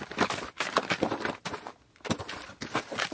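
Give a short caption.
Makeup products in cardboard boxes, tubes, bottles and plastic packaging clattering and crinkling as they are tipped and handed out of a cardboard box onto a flattened cardboard sheet: a continuous, irregular run of light knocks and rustles.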